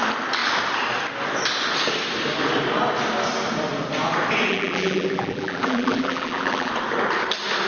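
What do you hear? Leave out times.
Celluloid-type table tennis balls clicking in quick succession off bats and table tops in rallies. Under the clicks is a steady murmur of indistinct voices in a large hall.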